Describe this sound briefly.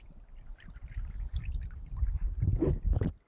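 Shallow forest stream trickling and gurgling over leaves and twigs, a constant patter of small water sounds.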